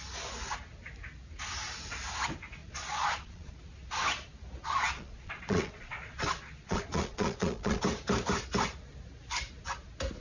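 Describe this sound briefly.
Large blending brush rubbing acrylic paint over a canvas in circular strokes.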